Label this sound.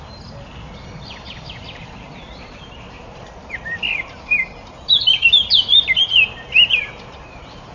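songbird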